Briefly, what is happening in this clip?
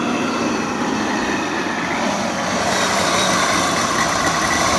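Corded Lidl electric lawn scarifier switched on and running with a steady, loud mechanical noise.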